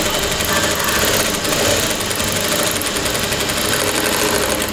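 Industrial single-needle lockstitch sewing machine running steadily at speed, stitching a plain seam through two layers of fabric.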